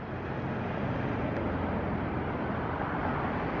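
Road traffic: a car passing by, a steady rush of tyre and engine noise that swells about a second in and holds.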